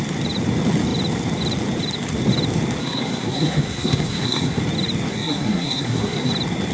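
A cricket chirping at an even pace, about two short chirps a second, over a faint low rumble of background noise.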